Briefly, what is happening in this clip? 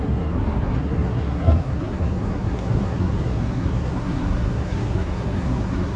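Rushing water of a rocky mountain stream running fast after rain, a steady loud wash.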